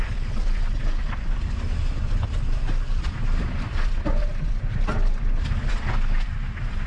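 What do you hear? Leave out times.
Mountain bike being ridden over a rough dirt trail: a constant rattle and clatter of the bike and tyres over bumps, with many sharp knocks, over a steady low rumble.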